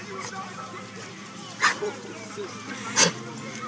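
Dogs making soft whimpering sounds while meeting, with two short, sharp sounds about two seconds in and near the end.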